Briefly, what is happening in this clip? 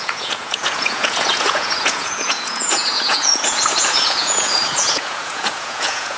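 Icelandic horse slurping and sucking duckweed off a pond's surface, a run of irregular small wet clicks and splashes from its muzzle in the water.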